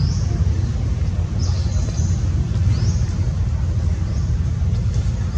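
A small bird chirping, short high chirps repeated every second or so, over a steady low rumble.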